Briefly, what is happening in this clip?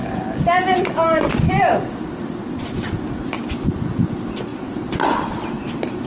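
Pickleball rally.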